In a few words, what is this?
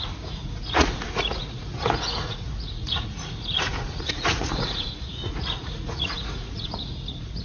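footsteps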